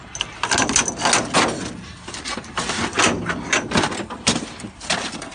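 Irregular metal knocks and clanks from people climbing into the steel basket of an aerial work platform and handling its hinged control-box cover.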